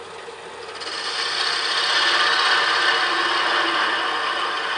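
A turning tool cuts the rounded end of a spinning wooden blank on a wood lathe. The steady scraping hiss of the cut builds about a second in and stops near the end, over the lathe's faint hum.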